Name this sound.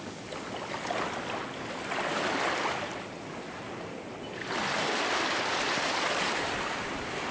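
ocean waves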